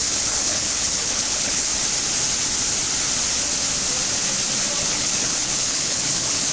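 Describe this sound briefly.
VibroMAX vibrating-sieve grain cleaner with air aspiration running: a steady, high hiss of the shaking sieves, the aspiration fan and the grain flow, with no change.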